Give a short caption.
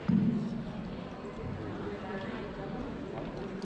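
Ca trù accompaniment: sharp clicks of the phách bamboo clappers and notes from a đàn đáy long-necked lute.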